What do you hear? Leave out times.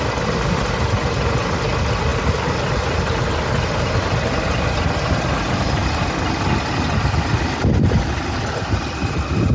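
Scania 124 G truck's straight-six diesel engine idling steadily.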